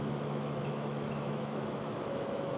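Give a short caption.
Osaka Metro 400 series subway train standing at the platform with its doors open, its onboard equipment and air conditioning giving a steady electrical hum with several held low tones.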